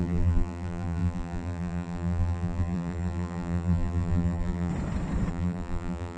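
Wind buffeting a phone's microphone: an uneven low rumble that rises and falls.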